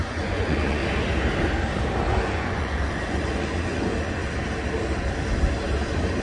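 Kansas City Southern streamlined passenger cars, a dome car among them, rolling past on the rails: a steady rumble of steel wheels on track.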